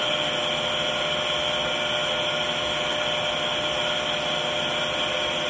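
A power-line noise sniffer plugged into an unfiltered 110-volt AC wall outlet, its speaker playing the electrical noise on the line as a steady hiss with a faint buzzing tone.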